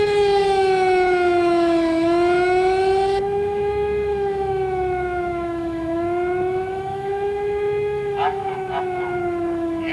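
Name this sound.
siren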